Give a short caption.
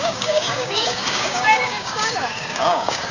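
Background voices of children and other people chattering and calling out over one another, no single speaker clear.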